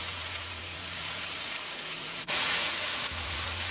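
Guyana black shrimp and ground onion sizzling in hot oil in a non-stick wok, stirred with a wooden spoon. The sizzle breaks off for an instant about two and a half seconds in and comes back louder.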